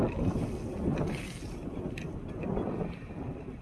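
Wind buffeting the microphone of a camera on a moving bicycle, in uneven low rumbling gusts, with bicycle tyres rolling over wet asphalt.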